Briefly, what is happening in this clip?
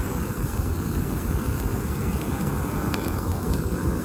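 A reclining loveseat burning in a large open fire: a steady low rush of flames and wind on the microphone.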